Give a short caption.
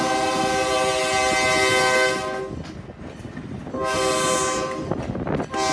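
Train horn sounding three blasts, long, short, long, as the train approaches a road grade crossing. Each blast is a steady multi-note chord over the low rumble of the moving train.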